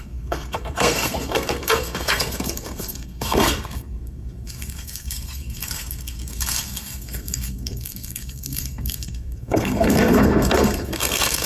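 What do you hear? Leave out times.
Candy cane packaging being opened and handled: a cardboard box torn and pulled apart and the candy canes' plastic wrappers crinkling, with scattered sharp clicks and taps.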